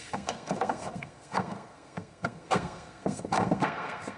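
Wooden dividers being fitted into a Hafele pegboard drawer base among stainless steel pots and pans: a string of irregular sharp wooden knocks and clicks with light rubbing between them.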